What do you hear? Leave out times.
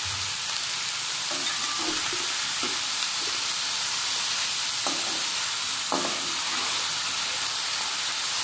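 Sliced onions and cut okra sizzling in hot oil in a metal pot, with a steady hiss. A metal spatula stirring them scrapes and knocks against the pot now and then.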